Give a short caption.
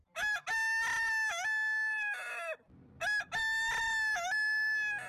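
Roosters crowing, about a dozen crows from several different birds one after another.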